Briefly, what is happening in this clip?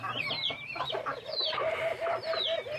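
Aviary birds chirping: many short, high chirps, each dropping in pitch, overlapping one another.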